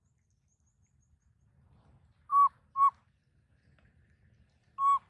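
Four short, clear, whistle-like calls in two pairs about two and a half seconds apart. Each call dips slightly in pitch and then holds steady.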